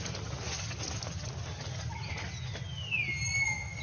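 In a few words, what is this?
animal call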